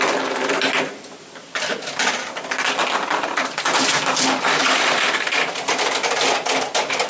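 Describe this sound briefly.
Plastic K'Nex fruit machine mechanism running through its plays: dense, rapid clicking and clattering of the K'Nex parts and reels, with ping-pong balls rattling through as wins of four and eight balls are paid out.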